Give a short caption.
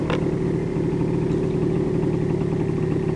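Small 80 cc quad (ATV) engine idling steadily.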